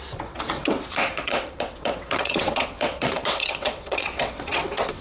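Hand socket ratchet clicking in short, irregular runs, with light metal taps, as the 17 mm bolts of a transmission mount bracket are worked loose.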